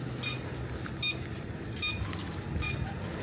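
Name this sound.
reversing alarm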